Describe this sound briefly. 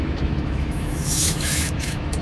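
A small knife cutting through a polystyrene foam sheet in repeated scratchy, squeaking strokes.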